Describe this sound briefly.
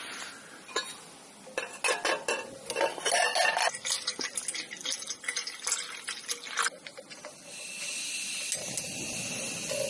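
Clinks and knocks of a small Trangia aluminium kettle and its lid being handled and set on a SOTO ST-340 gas stove.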